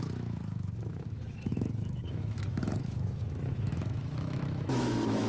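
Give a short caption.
Several speedway motorcycles' single-cylinder methanol engines running and revving together.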